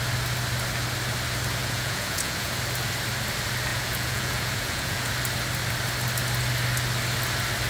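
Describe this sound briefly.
Heavy rain falling steadily, with a steady low hum underneath.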